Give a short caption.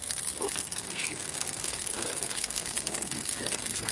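Large wood bonfire burning, with dense, continuous crackling and popping of the burning logs.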